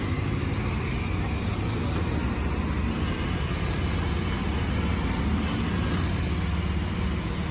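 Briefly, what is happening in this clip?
Motorcycles accelerating one after another as they ride off a ferry, their engine notes rising as they pull away, over a steady low rumble.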